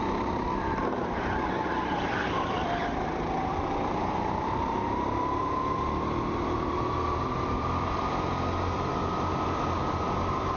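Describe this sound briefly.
Go-kart engine running at speed, heard from on board the kart. Its pitch climbs and falls continuously as the kart accelerates and slows through the corners.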